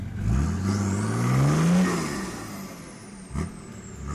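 Nissan 4WD's engine revving up for about two seconds, then falling back, as it tries to pull free with its tow ball hooked on a log. A single knock about three and a half seconds in.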